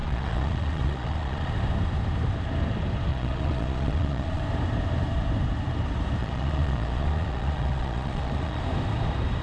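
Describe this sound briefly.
Honda 400X motorcycle's parallel-twin engine running steadily under way, with a heavy, even low rumble.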